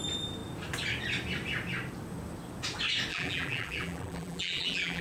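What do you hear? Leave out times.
Loop trimming tool carving facets into a clay horn: three bursts of quick scraping strokes on the clay.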